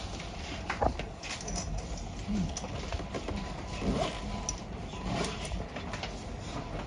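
Low room background with a few faint, short voice fragments and scattered soft clicks and rustles; no single sound stands out.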